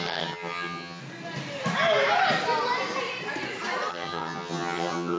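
Children's voices shouting and chattering during play, mixed with adult voices, with no clear words.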